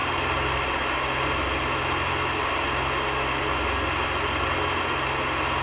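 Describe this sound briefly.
A steady hiss over a low hum, unchanging throughout, with no distinct events.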